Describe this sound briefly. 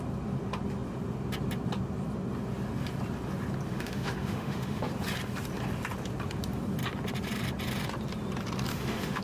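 Inside the carriage of a Class 350 electric multiple unit running slowly into a terminus platform: a steady low hum and rumble.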